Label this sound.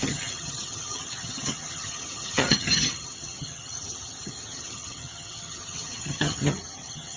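water tap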